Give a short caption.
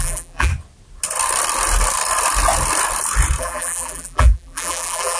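A child's bicycle pedalled in place.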